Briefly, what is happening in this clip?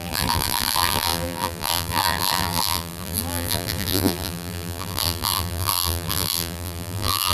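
Irregular plastic clicks, snaps and scraping from the sections of a Nikon Coolpix P900 zoom lens barrel being twisted and pulled apart by hand.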